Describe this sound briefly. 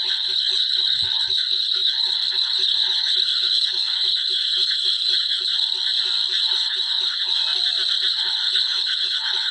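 Frogs calling from flooded ground: one low call repeats rapidly and evenly without a break.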